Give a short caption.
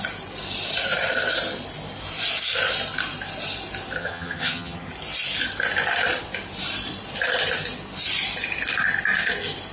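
Wet squelching of ground coconut wrung in a cloth, with coconut milk trickling and splashing into a steel pot in irregular spurts.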